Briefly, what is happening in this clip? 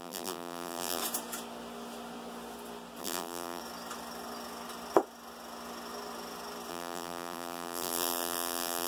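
Film projector running with a steady mechanical hum, broken by a couple of sharp clicks and a few short bursts of rattling noise.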